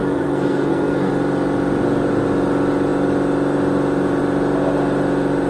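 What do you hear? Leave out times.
Steady machine hum of the pump driving a brewery whirlpool, mixed with water swirling in the tank. A short louder disturbance breaks in late on.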